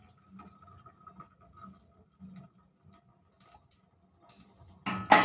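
Hot milk poured into tea boiling in a steel pan, with faint ticking and popping. About five seconds in, a sudden loud metallic clatter of steel cookware.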